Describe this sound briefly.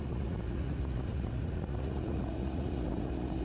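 Aprilia Tuono V4 1100 RR's V4 engine under way, heard from onboard over wind noise.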